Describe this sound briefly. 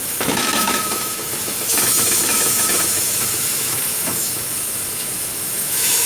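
Chicken pieces going into a pot of onions and vegetables frying in hot oil.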